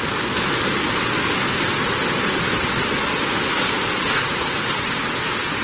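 Steady rushing of a nearby brook, with a few faint footsteps on dry fallen leaves.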